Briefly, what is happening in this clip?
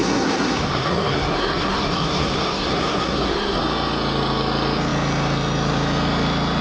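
Wood-Mizer LT15 band sawmill running and sawing through a large timber, cutting an 8x12 beam. Its tone and pitch shift several times along the way.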